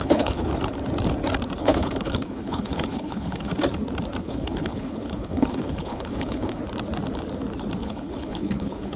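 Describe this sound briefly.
Steady rushing and rumbling of a bicycle ride, with scattered sharp clicks and knocks throughout.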